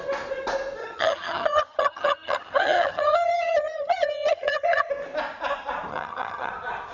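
A person shrieking and laughing in fright at the sight of spiders: short bursts of squealing, nervous laughter, with one long, high, wavering shriek about three seconds in.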